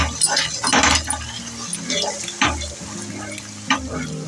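Wooden spatula scraping and knocking against a nonstick kadhai as raw eggs are stirred into fried onions, four strokes roughly a second apart.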